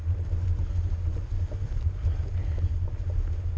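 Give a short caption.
Wind rumbling and buffeting on the microphone of a GoPro riding along on a mountain bike over a snowy trail, with scattered light clicks and rattles from the bike.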